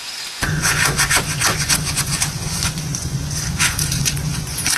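Metal palette knife working under a dried acrylic paintskin on a plastic sheet to loosen it: irregular sharp clicks and crackles over a faint low hum, starting about half a second in.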